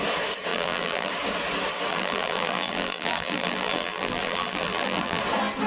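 Steady mechanical workshop noise, with a few light metallic clinks of a hand tool against the welded steel plate.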